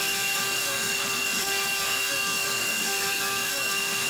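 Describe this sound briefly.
Mini CNC router spindle running fast with a small end mill cutting carbon steel: a steady high-pitched whine over a continuous hiss of the cut.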